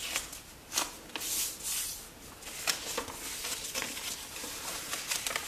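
A square sheet of paper being folded corner to corner into a triangle and creased flat by hand: soft rustles and brushing strokes of fingers over the paper, with a sharper crackle near the end.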